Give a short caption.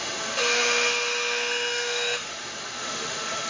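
AC Horn Bauer 322 nut roaster running with a steady rush of machinery noise and a faint steady whine.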